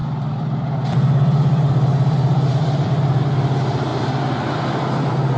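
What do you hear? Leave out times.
Train approaching along the track.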